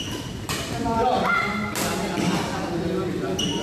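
Badminton rally in an echoing indoor hall: several sharp racket hits on the shuttlecock, the clearest about two seconds in, with brief high shoe squeaks on the court floor and voices calling out.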